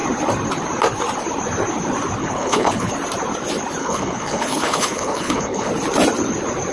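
Cardboard box and plastic-foam packaging being handled and opened: a few short sharp taps and crinkles, the loudest a little over half a second in, over a faint steady hiss.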